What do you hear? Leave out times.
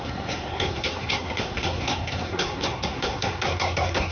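Thick chicken-and-potato stew sauce simmering in a wok.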